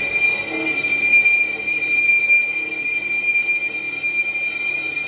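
Lathe cutting tool squealing against the inner braking surface of a truck brake drum as the drum is turned to resurface it: a steady, high-pitched metallic squeal.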